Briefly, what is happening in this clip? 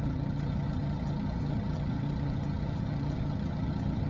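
Semi-truck diesel engine idling steadily, a constant low hum heard from inside the cab.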